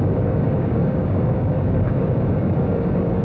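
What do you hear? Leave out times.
Steady cabin noise of a jet airliner in flight, the turbofan engines and rushing airflow heard from a window seat over the wing, with a steady hum throughout.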